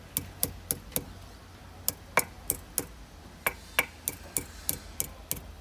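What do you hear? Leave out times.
Ball-peen hammer tapping down the ears of a steel band buckle to lock the band.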